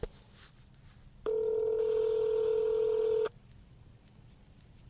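Telephone ringback tone heard down the line while a call waits to be answered: one steady ring about two seconds long, starting about one and a half seconds in and cutting off sharply, with a short click just before it.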